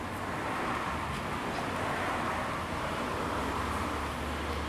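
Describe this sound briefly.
Road traffic noise with a motor vehicle passing.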